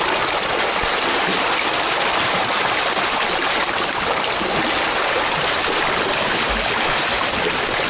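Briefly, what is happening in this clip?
Calm small waves lapping and washing in a continuous, gently rising and falling wash of water.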